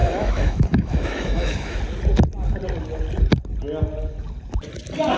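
Water churned by a snorkeler's finned kicks, heard muffled through an underwater camera: a low churning rumble with bubbles and a few sharp clicks, two of them about two and a half and three and a half seconds in.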